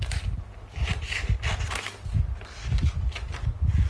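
Paper craft materials being handled: irregular rustling with soft low thumps.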